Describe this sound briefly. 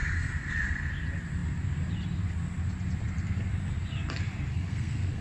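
Crows cawing several times, harsh calls bunched together, over a steady low rumble.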